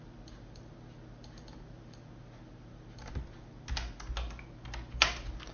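Typing on a computer keyboard: quiet with a few faint clicks at first, then a run of keystrokes from about halfway through, the loudest about five seconds in.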